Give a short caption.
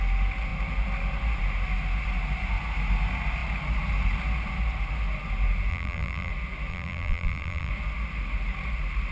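An RC model airplane's motor and propeller, heard from a camera on the plane.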